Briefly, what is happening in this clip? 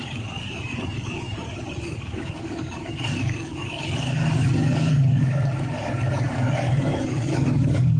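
Tricycle's motorcycle engine running under way, heard from inside the sidecar, with road and traffic noise.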